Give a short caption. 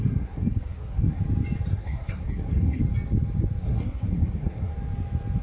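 Motor of a motorised bioclimatic pergola humming steadily as it rotates the roof louvres shut.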